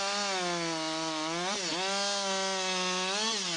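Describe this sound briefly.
Husqvarna 560XP two-stroke chainsaw idling.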